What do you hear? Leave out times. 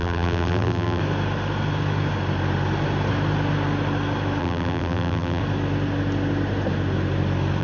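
Kubota 3.3-litre four-cylinder turbo diesel of a Bobcat A300 skid steer running under throttle as the machine drives and turns.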